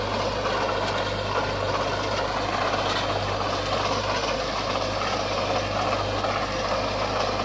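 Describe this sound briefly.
IMT 577 tractor's diesel engine running steadily under load as it drives a 2.5 m Maschio rotary power harrow working the soil, with the harrow's rotors and gearbox churning alongside.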